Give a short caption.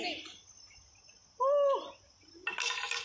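Insects chirring steadily in the background, with a woman's breathy grunt of effort and a short voiced exclamation as she catches her breath.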